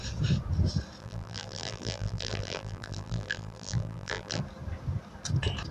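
Fabric being handled and slid across a sewing table: irregular rubbing and scraping with scattered light clicks and soft thumps.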